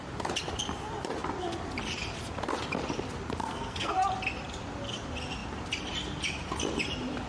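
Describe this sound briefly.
Tennis balls struck by rackets and bouncing on a hard court during a doubles rally: repeated sharp, irregular hits, with voices between the shots.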